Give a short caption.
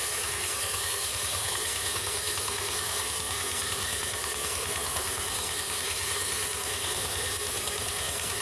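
Large vertical band sawmill running steadily: a loud, even mechanical drone with a strong high hiss, unchanging throughout.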